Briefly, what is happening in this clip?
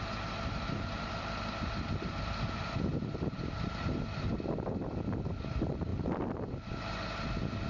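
Detroit 8.2-litre V8 diesel engine of a GMC TopKick truck idling steadily.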